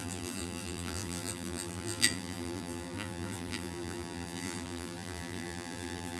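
Metal spoon stirring melted white compound chocolate in a glass bowl, with soft scraping and light clinks of the spoon against the glass; the clearest clink comes about two seconds in.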